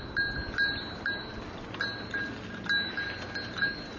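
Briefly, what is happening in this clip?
A small metal bell jingling over and over at an uneven, rapid pace, rung to warn other riders on the trail, over a low rumble of riding.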